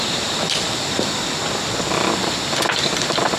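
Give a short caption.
Steady faint chirring of autumn crickets, with a few scattered light ticks and clicks.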